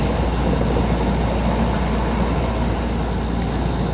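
Electric commuter train running, heard from inside the driver's cab: a steady low rumble with an even running noise as it rolls along the station platforms.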